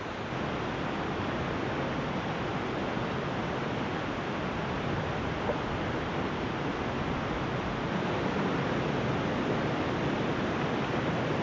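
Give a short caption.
A river flowing steadily, an even rush of water.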